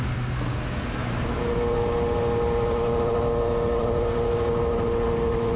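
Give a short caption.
Yamaha MT-09 inline-three motorcycle engine running under way at a steady pitch.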